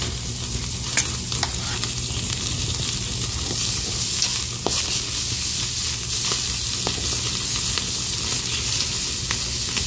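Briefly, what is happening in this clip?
Picanha steaks sizzling fat side down on a wood-fired grill grate: a steady sizzling hiss, broken by a few sharp pops.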